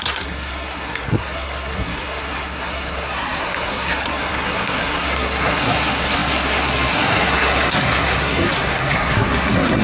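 Class 52 'Western' diesel-hydraulic locomotive D1015 approaching under power, its twin Maybach diesel engines giving a steady low drone that grows louder as it draws near.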